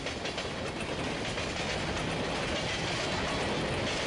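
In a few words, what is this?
freight train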